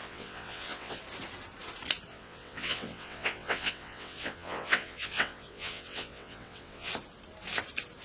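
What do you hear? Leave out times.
Knife slicing and dicing red onions on a wooden chopping board: irregular sharp taps of the blade striking the board, sometimes in quick runs.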